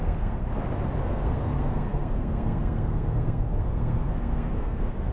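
Nissan 370Z roadster's 3.7-litre V6 running under way, heard from the open-top cabin mixed with a steady rush of wind and road noise.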